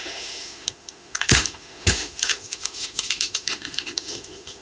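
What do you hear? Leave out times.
Plastic wrestling action figures being handled and knocked about close to a phone's microphone: irregular clicks, clacks and rustling, with a few louder knocks.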